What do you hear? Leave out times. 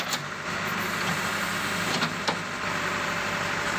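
JCB backhoe loader's diesel engine running steadily, with scattered sharp knocks and scrapes as the bucket digs into the soil of a trench.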